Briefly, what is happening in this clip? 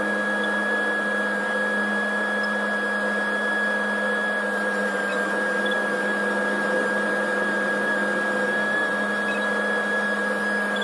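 John Deere tractor running steadily under way, heard from inside the closed cab: an even engine drone with a steady high whine over it.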